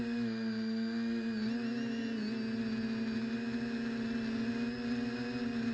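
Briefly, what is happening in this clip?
TBS Discovery-clone quadcopter's brushless motors and propellers buzzing steadily, heard close up through the onboard camera's microphone.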